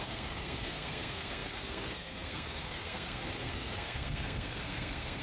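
Hailstorm: hail and rain falling steadily on paved ground, an even hiss and patter.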